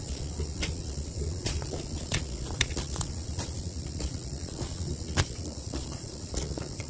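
Footsteps on dry, burned hillside soil and irregular sharp taps of bamboo dibble sticks jabbed into the ground to make planting holes for upland rice, with a steady high insect buzz behind.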